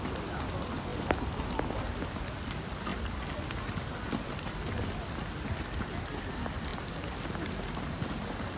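Light rain falling: a steady hiss with scattered drops ticking.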